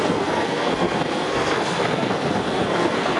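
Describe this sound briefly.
Passenger train running along the track, its rolling and wind noise heard from a car window.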